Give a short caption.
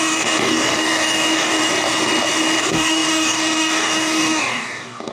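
Electric hand mixer running steadily, its beaters whisking still-liquid egg whites for meringue in a plastic bowl, with a few sharp ticks.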